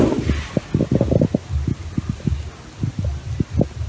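Soft, irregular low thumps of footsteps on a wooden staircase, many short steps over about three seconds.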